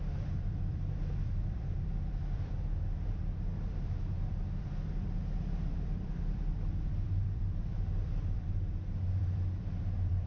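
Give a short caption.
A motor cruiser's engines droning steadily at cruising speed, a deep even hum heard from inside the cabin, with a light hiss of water and wind over it.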